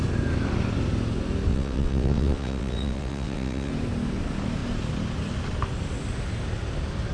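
Steady low rumble of road traffic, a little louder about two seconds in as a vehicle passes.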